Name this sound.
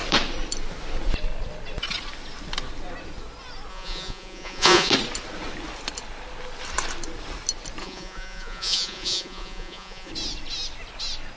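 compound bow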